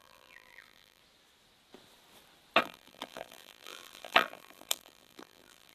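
A cluster of sharp, ringing clinks of kitchenware, metal or glass struck together, over about two seconds, two of them loudest. Faint bird chirps and a steady insect hum run behind.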